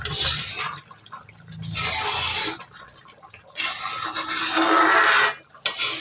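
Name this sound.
stirring spoon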